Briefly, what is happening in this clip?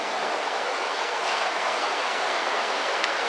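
Steady rushing wind noise.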